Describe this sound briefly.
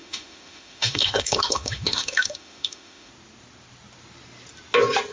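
Wooden spoon stirring thick cold process soap batter in a stainless steel pot, wet squishing with light knocks of the spoon against the pot, as bay rum fragrance oil is mixed in at trace. It comes in three short bouts.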